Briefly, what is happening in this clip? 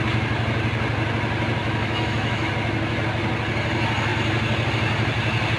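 Kitten purring steadily, a continuous low, rapidly pulsing sound with no breaks.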